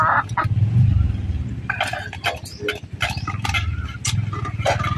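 Scattered sharp clicks and taps of two people eating rice by hand from steel plates, over a low steady hum. A short animal call opens it, the loudest sound.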